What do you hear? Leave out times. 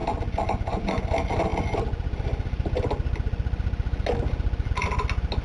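Two steel C-clamps being screwed down on a Ford C4 transmission clutch drum to compress the clutch piston return spring: scattered clicks and knocks.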